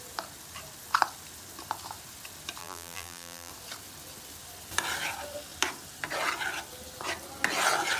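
Metal spoon scooping cottage cheese out of a plastic bowl into a frying pan, with a few sparse light clicks. From about four and a half seconds in, the spoon starts stirring the cheese through thick sauce in a nonstick pan in repeated scraping strokes.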